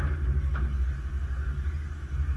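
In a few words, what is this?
RC car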